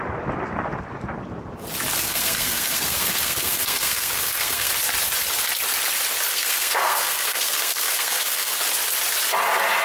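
Thunder rumbling and dying away, then steady heavy rain hissing from about two seconds in. A louder sound cuts in abruptly near the end.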